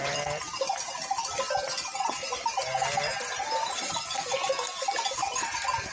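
Several faint bleats from a grazing flock of sheep with a few goats, scattered through, over small ticks and rustles in the grass.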